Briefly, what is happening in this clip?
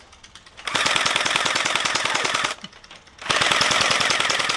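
Electric gel blaster (water-bead toy gun) firing full-auto.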